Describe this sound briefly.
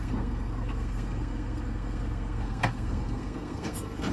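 JCB 4CX backhoe loader's diesel engine running steadily.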